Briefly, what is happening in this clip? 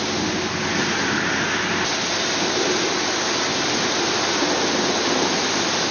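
Water spraying hard in a truck wash.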